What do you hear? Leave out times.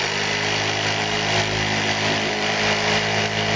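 Corded electric jigsaw switching on abruptly and running steadily, its ordinary single-edged blade pressed against a particleboard surface in an attempted plunge cut. The blade doesn't bore in and only scrapes the surface.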